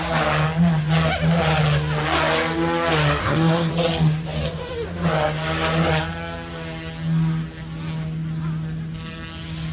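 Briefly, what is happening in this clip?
Goosky S2 mini RC helicopter flying: a steady electric motor hum and high whine.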